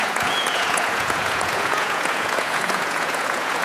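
Large audience applauding in a big hall: a steady spread of many hand claps that eases off slightly toward the end.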